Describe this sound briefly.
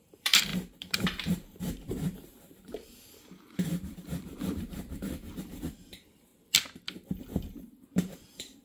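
Pumpkin being hollowed out by hand: the pulp scraped and pulled loose, with scattered sharp clicks and knocks at irregular intervals.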